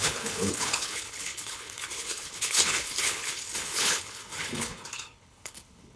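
Thin clear plastic bag crinkling and rustling in uneven spurts as it is handled and opened. It cuts off abruptly about five seconds in.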